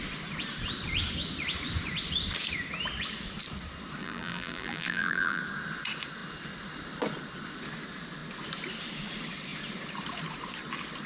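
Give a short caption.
Camp coffee-making: sharp clinks and knocks of a metal pot, cup and bottle being handled, with water poured and trickling.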